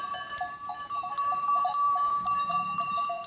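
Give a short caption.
A flock of sheep moving and grazing, with many sheep bells clanking and ringing together.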